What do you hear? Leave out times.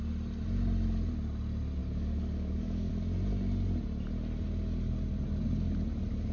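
Car engine idling steadily.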